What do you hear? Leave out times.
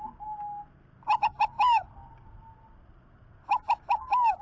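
Zebra dove (perkutut) singing.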